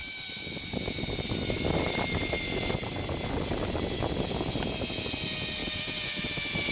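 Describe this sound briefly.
Zipline trolley pulleys running along a steel cable.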